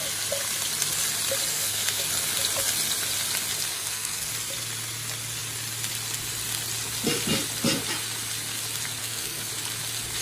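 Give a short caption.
Chopped onion, scallion and sweet pepper sizzling in hot oil in a frying pan as they are stirred with a wooden spoon. The sizzle is loudest just after the vegetables go in and slowly dies down. A low steady hum runs underneath.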